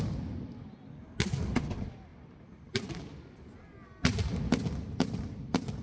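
Aerial firework shells launching and bursting: a string of sharp bangs, each trailing off in a low rumbling echo, coming in a quick cluster near the end.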